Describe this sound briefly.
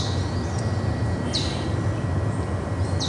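Small songbirds calling around a seed feeder.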